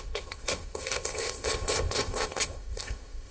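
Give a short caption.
Small screws being taken out of the sheet-metal back and bracket of a laptop-style LCD panel with a screwdriver: a long string of irregular clicks, taps and scrapes as the screwdriver, screws and metal are handled.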